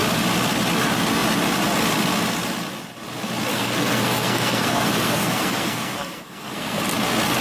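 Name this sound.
ambient noise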